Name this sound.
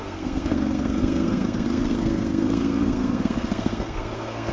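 dirt bike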